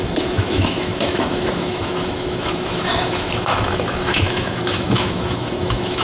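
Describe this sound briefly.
Scattered small clicks and knocks over a steady low hum.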